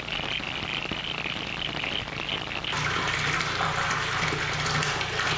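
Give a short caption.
Rain falling on a pond with frogs calling in a high-pitched chorus.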